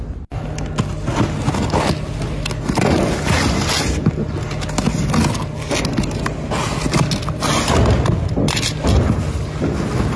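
Cardboard box being opened and rummaged through by hand: flaps scraping and plastic packaging crinkling in a run of irregular rustles and light knocks, over a faint steady low hum.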